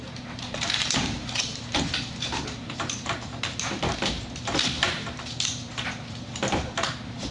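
A small dog's claws clicking and scraping against a plastic lattice baby gate as it paws and climbs at it, in quick irregular taps that start about half a second in.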